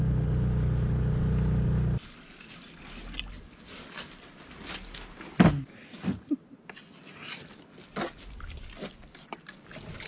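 Dinghy outboard motor running steadily, cut off abruptly about two seconds in. Then scattered short clicks and knocks, the loudest about five seconds in.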